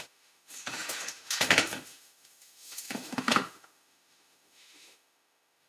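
Rustling and clinking of a dog harness and leash being handled over a sitting dog, in two bursts of about a second each with a few sharp knocks.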